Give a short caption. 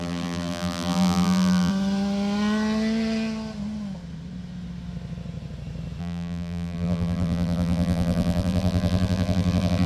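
Motorcycles passing one after another on a winding road.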